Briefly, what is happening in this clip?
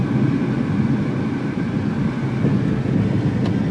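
Steady engine and tyre noise of a car driving along, heard from inside the cabin.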